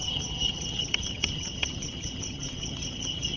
United States Minor Outlying Islands - Midway Atoll soundscape ...
Midway Atoll soundscape ... Sand Island ... bird calls ... laysan albatross ... bonin petrels ... white terns ... distant black-footed albatross ... black noddy ... and a cricket ... open lavaliers on mini tripod ... background noise and some windblast ... not quite light as petrels still leaving ...